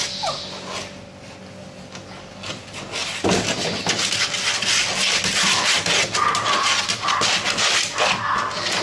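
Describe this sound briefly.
Shih Tzu puppies whining and yipping.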